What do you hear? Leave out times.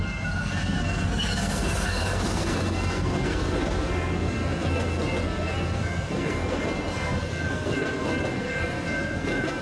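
GO Transit commuter train passing a level crossing.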